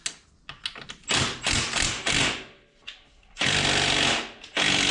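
Cordless impact wrench hammering in two bursts of about a second each, loosening the engine mount bolts on a quad's frame, after a few short knocks.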